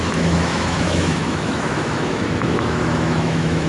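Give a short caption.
Road traffic noise: a steady low hum of passing vehicles.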